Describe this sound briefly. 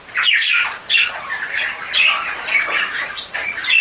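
Several budgerigars twittering in bursts of rapid chirping calls, with short quieter gaps between the bursts.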